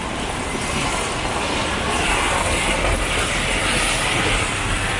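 Rain falling on a wet street, with a louder hiss of tyres on the wet road that swells a second or two in and eases near the end.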